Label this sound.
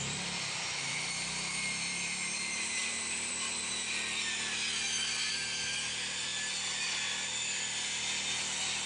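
power tool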